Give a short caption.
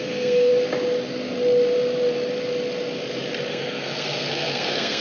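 JCB 8085 ECO midi excavator running and working its digging arm, with a steady whining tone over the engine.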